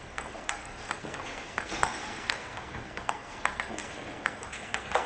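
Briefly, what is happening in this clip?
Table-tennis balls being struck with paddles and bouncing on the table.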